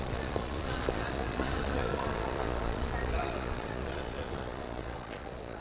essen, rathaus galerie, moving stair case
driving upwards into the gallery with the moving staircase
Projekt: Klangpromenade Essen -
social ambiences and topographic field recordings